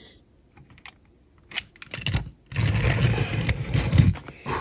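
Handling noise from a small die-cast model car being turned in the fingers. A couple of sharp clicks and taps come a little under two seconds in, then a longer stretch of rubbing and clatter, with more clicks near the end.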